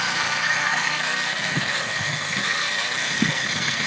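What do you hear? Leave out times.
1950s Atco motor cylinder lawnmower running as it is pushed over grass.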